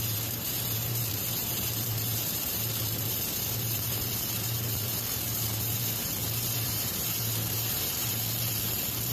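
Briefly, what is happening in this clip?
Wire-feed (MIG) welding arc on steel burning continuously, a steady crackling hiss.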